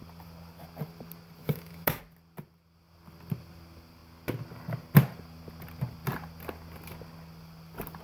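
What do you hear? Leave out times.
Plastic clicks, knocks and scrapes as a Hoover WindTunnel's HEPA filter and clear dust canister are handled and fitted together, over a steady low hum.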